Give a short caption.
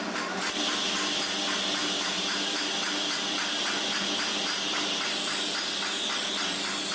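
TIG welding on thin titanium exhaust tube segments: a steady drone and hiss from the welding setup.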